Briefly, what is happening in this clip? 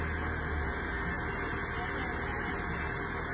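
JCB backhoe loader's diesel engine running steadily while the machine is stationary.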